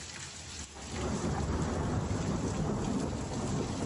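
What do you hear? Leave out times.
Steady rain falling on the yard and patio roof, with water running off the roof edge. Two long rolls of thunder rumble over it.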